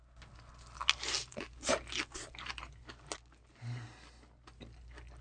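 Close-miked biting and chewing of a perilla-leaf wrap of raw yellowtail sashimi with ssamjang and raw garlic, heard as a quick run of crisp crunches.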